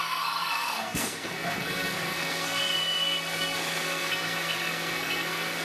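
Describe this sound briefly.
CNC machining center's automatic tool changer swapping tools.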